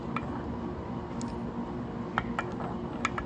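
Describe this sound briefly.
Scattered metal clicks and taps as a socket and torque wrench are fitted onto the clutch pulley nut of a Honda Navi clutch and worked, over a steady background hum.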